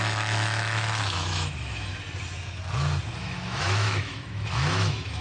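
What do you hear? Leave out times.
A big vehicle engine running hard.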